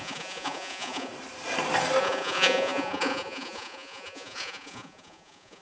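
Aluminium tail boom tube being slid off a homebuilt helicopter's tail rotor drive shaft: metal scraping and rattling that builds to a ringing metallic clank about two seconds in, then dies down to a few small knocks.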